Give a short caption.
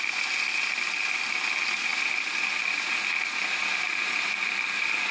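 Silvercrest SSMS 600 E6 600 W hand blender running its chopper blade through walnuts at medium speed (setting 3–4, not turbo), a steady high whirring with the nuts being ground.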